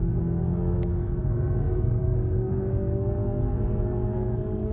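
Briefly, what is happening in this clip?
Volkswagen Golf R's turbocharged four-cylinder engine driven hard on a sprint lap, heard inside the cabin.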